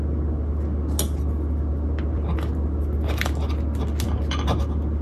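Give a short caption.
A table knife cutting into a crisp baked tortilla shell, giving a few crackling crunches.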